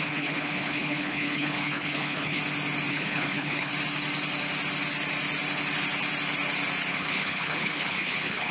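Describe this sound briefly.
Truck-mounted concrete pump's diesel engine running steadily at constant speed while pumping concrete through the boom hose.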